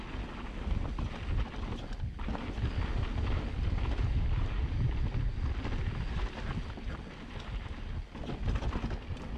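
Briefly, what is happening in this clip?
Mountain bike riding down a dirt singletrack trail: a steady rumble of wind and tyre noise on the camera's microphone, with the knocks and rattle of the bike over rough ground.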